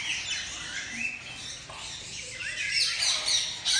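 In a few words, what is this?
birds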